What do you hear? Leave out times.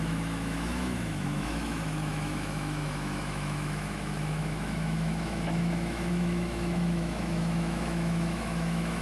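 John Deere 510C backhoe loader's diesel engine running as the machine drives, its pitch rising and dipping several times as the throttle changes.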